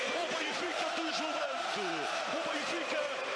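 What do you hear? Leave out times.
A large football stadium crowd cheering and singing in celebration of a goal, many voices overlapping with shouts that fall in pitch.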